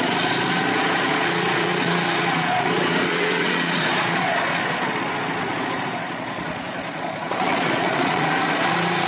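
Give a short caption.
Honda ECO 100 motorcycle's small single-cylinder four-stroke engine idling steadily.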